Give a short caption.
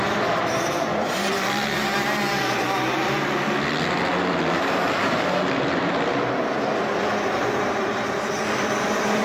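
Racing quad (ATV) engine revving up and down as it laps a dirt track, its pitch rising and falling with the throttle, heard inside a large indoor arena hall.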